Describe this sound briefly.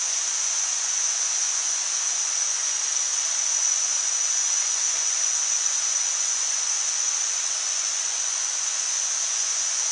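Meat and onion sizzling on a hot stone slab over a wood fire: a steady, even hiss.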